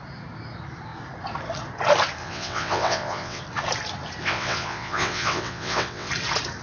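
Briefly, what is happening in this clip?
Dogs wading through a shallow muddy canal.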